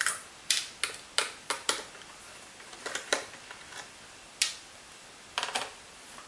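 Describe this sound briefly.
Scattered sharp clicks and light taps of a small screwdriver unscrewing the screws that hold down the main board inside a Garmin GPSMAP 498, with the plastic case and circuit board being handled.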